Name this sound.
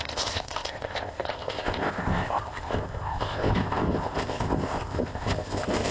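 dog drinking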